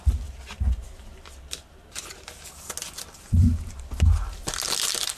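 A few dull thumps of cards and packs being handled on the table. Then, near the end, the crinkling tear of a foil 2019-20 Optic basketball card pack being ripped open.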